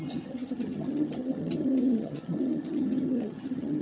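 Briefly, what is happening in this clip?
A pair of black Moyna jhak running pigeons cooing over and over in low, rising-and-falling calls that overlap; the cock, neck puffed out, is bow-cooing at the hen.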